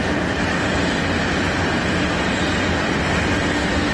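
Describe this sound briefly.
Freight train of covered goods wagons rolling steadily past, a continuous running noise of wheels on rails.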